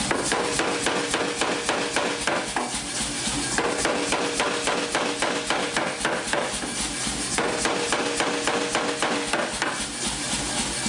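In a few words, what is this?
power hammer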